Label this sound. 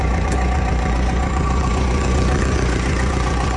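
backhoe engine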